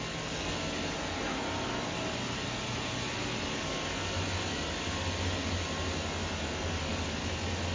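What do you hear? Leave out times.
Otis traction elevator running in its hoistway after its machine brake has released, heard from the landing as a steady low hum.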